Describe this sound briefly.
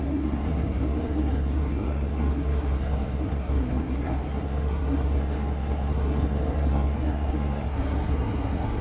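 Steady low mechanical hum with a droning tone that wavers slightly in strength.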